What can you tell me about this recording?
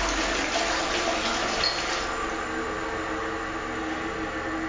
Sound effects > Objects / House appliances
Roca Toilet flush vibrating at the end
Roca Vibrating flush filling (recorded 2022)